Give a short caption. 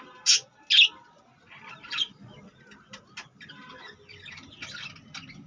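A flock of budgerigars chirping.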